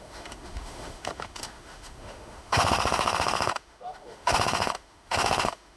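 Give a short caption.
Airsoft replica firing six rapid full-auto bursts.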